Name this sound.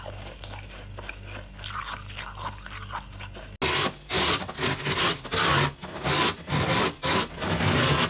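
frost scraping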